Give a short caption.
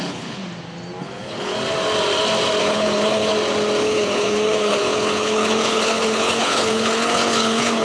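Engines of lifted mud-bogging trucks on huge tyres running hard and revving as they plough through deep mud, in several short clips cut one after another. The engine note holds fairly steady for long stretches.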